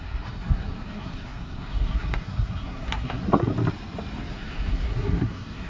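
Wind buffeting the microphone on a small fishing boat at sea, an uneven low rumble that swells and drops, with a few light knocks.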